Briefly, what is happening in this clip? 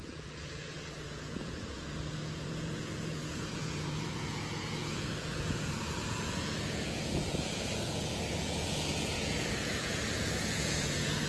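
Natural-gas street sweeper approaching and passing close, its engine running with a steady hum under the hiss of its sweeping gear.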